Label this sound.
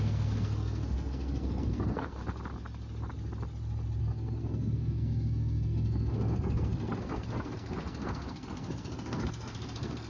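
truck engine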